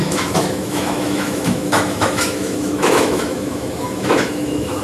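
A textbook being handled and its pages turned: a handful of short, sharp rustles and knocks, the loudest about three seconds in, over a faint steady hum.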